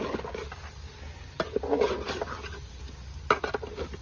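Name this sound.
stirring pot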